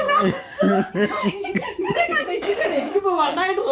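Women talking excitedly and laughing.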